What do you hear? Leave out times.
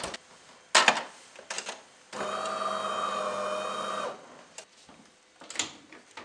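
Kitchen appliance handling.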